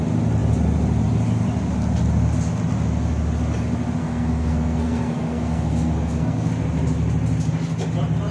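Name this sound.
boat engine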